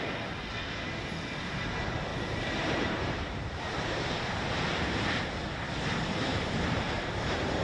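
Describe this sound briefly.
The twin CFM56-7B turbofan engines of a Boeing 737-900ER spooling up to takeoff thrust as the airliner rolls down the runway.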